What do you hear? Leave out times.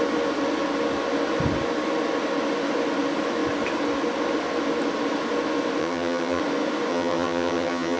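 Growatt 5000ES solar inverters running under load: steady cooling-fan noise with a hum made of a few steady tones.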